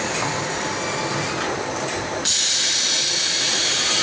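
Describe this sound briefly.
A bottle shrink-wrapping machine with a shrink tunnel runs with a continuous mechanical clatter of its conveyors.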